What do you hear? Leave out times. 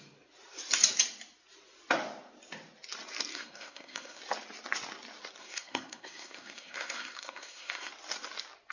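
Irregular rustling and crinkling of something being handled close to the microphone.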